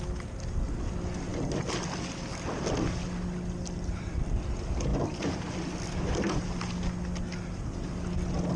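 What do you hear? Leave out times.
Rowing shell under way at an easy paddle.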